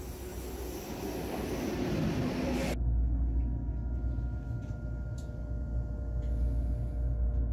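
An ICE high-speed train pulling into the station, a rising rush of noise. About three seconds in it cuts to inside the moving train: a steady low running rumble with a faint hum of steady tones over it.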